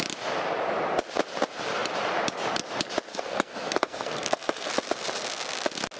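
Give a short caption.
Fireworks display: a rapid, unbroken barrage of sharp bangs and crackles over a continuous hiss.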